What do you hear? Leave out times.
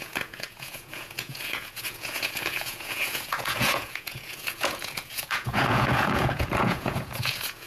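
Hands squeezing and crumbling crispy chunks of damp gym chalk and cornstarch: an irregular run of small crackling crunches and powdery crumbling. Now and then a chunk gives way with a louder crunch.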